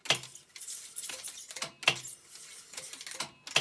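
Otari MX-5050 reel-to-reel tape recorder's transport: three sharp clunks as the transport buttons are pressed, about a third of a second in, near the middle and near the end. Between the clunks there is a hissing whir of tape winding on the spinning reels as it is shuttled back for playback.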